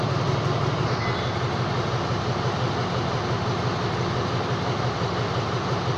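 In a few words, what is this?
diesel locomotive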